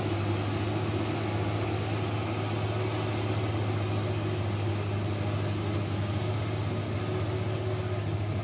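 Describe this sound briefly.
Heavy diesel dump-truck engines running with a steady low drone for most of the clip. After a cut, there is a stretch of mixed machinery noise with scattered knocks.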